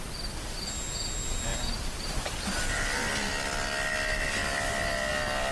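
Outin Nano portable espresso maker: a single high beep about half a second in, signalling the water is heated and ready, then a click near the middle and its pump starting a steady buzz as it extracts the espresso. Crickets chirp in a steady pulse until the pump starts.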